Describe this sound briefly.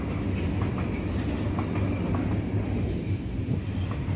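Container freight train of flat wagons rolling past.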